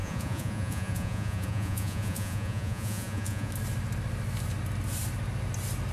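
A steady low mechanical hum, like an engine running, with scattered sharp crackles from the wood fire burning under the wok.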